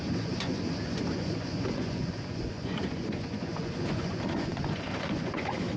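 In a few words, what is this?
engine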